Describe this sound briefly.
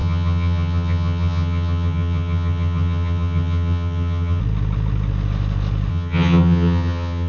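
A machine running steadily with a low, even hum made of several pitched tones.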